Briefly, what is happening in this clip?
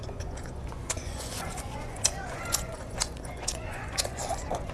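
Close-miked eating of rice, meat curry and crisp papad.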